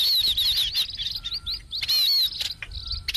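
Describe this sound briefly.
A flock of munias chirping continuously in a dense chorus of rapid, high chirps. It is a lure-call recording of the kind used to draw munias into trapping nets.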